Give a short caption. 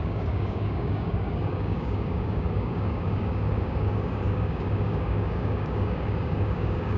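Steady low drone of a cruise ship's diesel engines carried across open water, with a faint hum riding above the rumble.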